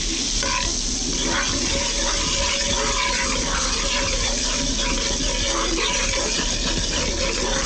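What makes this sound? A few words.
frying butter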